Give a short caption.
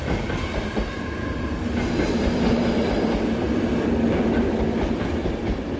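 Passenger train hauled by an electric locomotive rolling slowly past on the adjacent track.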